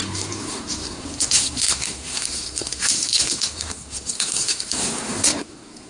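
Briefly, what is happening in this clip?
Yellow adhesive tape being pulled off the roll, torn and pressed onto the jaws of a bench vise.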